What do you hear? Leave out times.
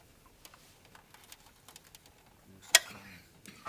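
Knocks and clicks from the CPU heatsink and its plastic shroud being handled inside an open desktop computer case.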